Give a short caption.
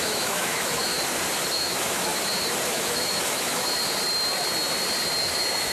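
Waterfall pouring onto rock at close range: a loud, steady rush of falling and splashing water.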